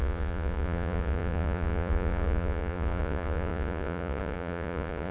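City bus engine running steadily, a continuous low rumble heard from inside the bus cab.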